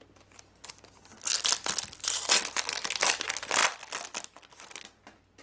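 A foil baseball-card pack being torn open by hand: a dense crinkling that starts about one and a half seconds in and lasts about two seconds, followed by lighter rustling and clicks as the cards are slid out.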